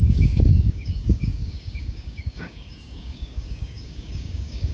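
Wind buffeting the microphone in gusts, loudest in the first second and a half, with small birds chirping in the background and one falling whistled note about two and a half seconds in.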